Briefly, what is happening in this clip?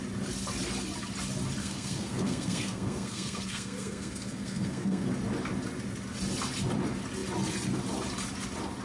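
Kitchen tap running into a sink as peeled potatoes are rinsed under it by hand.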